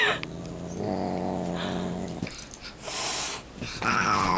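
A Siamese cat and a large dog play-fighting: a short high cry falling in pitch at the start, a low steady growl about a second in, a brief burst of hissing noise a little after three seconds, and another falling cry near the end.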